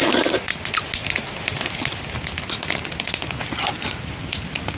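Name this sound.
clicks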